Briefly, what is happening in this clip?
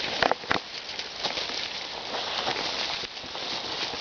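Forest undergrowth and dry leaf litter rustling and crackling as a young coati pushes and noses through it.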